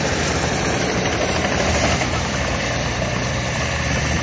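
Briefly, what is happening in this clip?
Komatsu D20A small crawler dozer's diesel engine running steadily while it pushes dirt.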